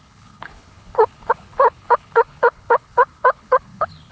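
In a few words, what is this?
turkey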